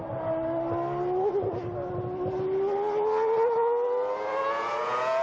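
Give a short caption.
Racing car engine at high revs.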